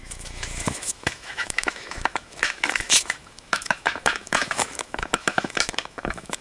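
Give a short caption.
Paper rustling and crinkling as a folded paper instruction booklet is handled and laid flat, with many sharp clicks and knocks throughout.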